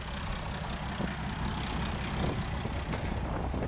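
Diesel engine of a farm tractor fitted with a log-loading crane, idling steadily with a low rumble.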